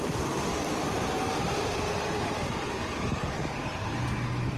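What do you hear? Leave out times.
Gusty wind on the microphone over a steady hum of road traffic.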